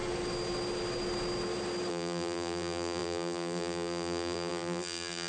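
Table saw running steadily: an even mechanical noise with a constant hum, brightening slightly about four and a half seconds in.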